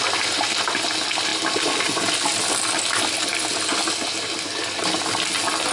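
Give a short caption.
Water and meat juices sizzling and simmering in a hot roasting pan around a browned pork roast, a steady hiss full of small crackles. Occasional light knocks as chopped soup vegetables are put into the pan.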